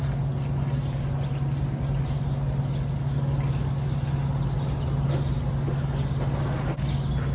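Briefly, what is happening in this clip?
Outdoor backyard ambience: a steady low hum throughout, with a few faint bird chirps.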